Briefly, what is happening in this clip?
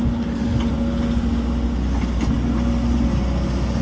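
Diesel engine of a Case tracked excavator running.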